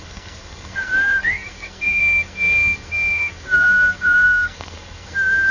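A man whistling a slow tune of about nine clear held notes, with an upward slide between the first notes, then three repeated high notes and a few lower ones.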